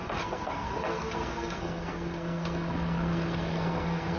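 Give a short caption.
A panel van's engine running steadily as it approaches and drives onto the crossing.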